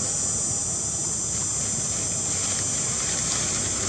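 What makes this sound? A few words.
drone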